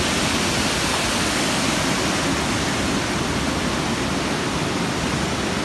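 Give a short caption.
Muddy flash-flood water pouring over rock ledges as a waterfall, a steady rushing roar.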